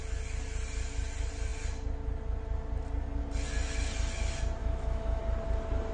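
ChME3 diesel shunting locomotive S-291 hauling a train of open freight wagons toward and past the listener: a low pulsing engine rumble with a steady whine, growing louder as it draws near, with spells of hiss.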